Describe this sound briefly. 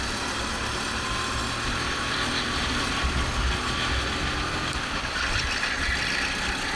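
Go-kart engines running hard while racing, their pitch rising and falling again and again with the throttle, over a steady low rumble.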